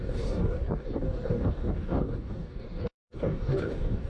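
Wind buffeting the microphone aboard a small boat on choppy water, a steady low rumble broken by scattered short knocks. The sound drops out completely for a moment about three seconds in.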